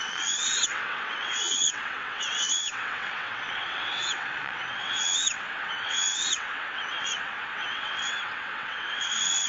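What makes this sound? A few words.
bald eagle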